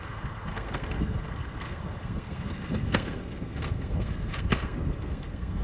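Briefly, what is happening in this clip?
Wind buffeting the microphone on a moving bicycle, over a low rumble of tyres on asphalt.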